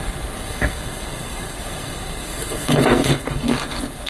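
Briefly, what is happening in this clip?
A few small sharp clicks and light knocks of things being handled off camera.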